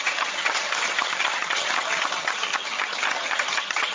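Audience applauding, with sharp individual claps standing out at about four or five a second.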